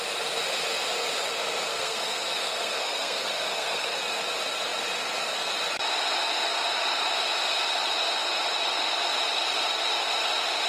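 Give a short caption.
Pratt & Whitney F135 turbofan of an F-35A Lightning II running on the ground: a steady high-pitched turbine whine over a rushing hiss.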